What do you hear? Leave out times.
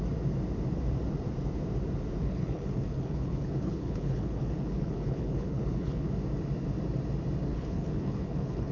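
Steady cabin noise of a Boeing jetliner in flight: the constant rush of jet engines and airflow heard from inside the cabin, heaviest in the low end with a steady hum beneath it.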